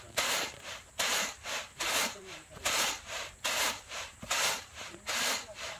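Mung beans being winnowed in a woven Korean winnowing basket (키): each toss sends the beans sliding and rattling across the basket in a short rushing burst, in a steady rhythm of about one and a half tosses a second.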